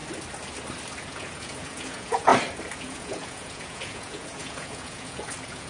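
Steady background hiss with faint scattered ticks, broken by one short, loud double sound about two and a half seconds in.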